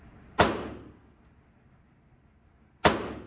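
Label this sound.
handgun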